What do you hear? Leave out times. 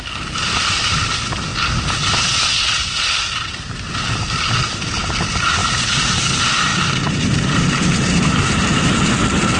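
Wind rushing over a moving camera's microphone during a downhill ski run, with skis hissing on the snow that swells in several louder surges.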